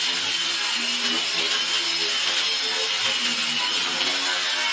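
Angle grinder running steadily with a high whine, its disc grinding rust and enamel off the steel top of an old gas stove.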